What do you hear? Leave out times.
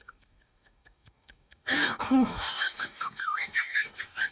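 A person laughing in quick, rhythmic bursts.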